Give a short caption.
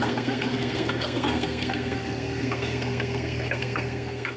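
A road roller's engine running steadily while glass liquor bottles crack and crunch under it in scattered crackles.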